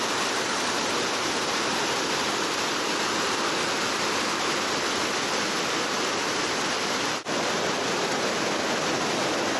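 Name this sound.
waterfall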